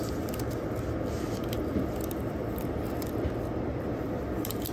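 Blue masking tape being peeled off a painted plastic fishing lure, with a few sharp crackles near the end. Under it runs a steady low noise.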